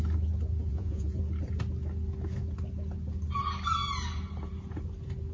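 A chicken calls once, about three and a half seconds in, a short call of under a second, over a steady low hum. Faint clicks and rustles of sheep pulling hay from a wooden rack feeder sound throughout.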